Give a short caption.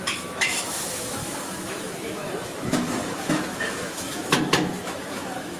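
Kitchen clatter: metal utensils clinking and scraping against pots and pans, a scattered run of sharp clicks and knocks over a steady background.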